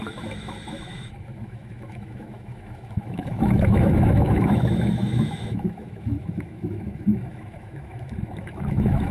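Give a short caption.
Scuba diver breathing through a regulator underwater.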